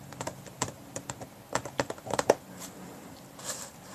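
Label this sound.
paintbrush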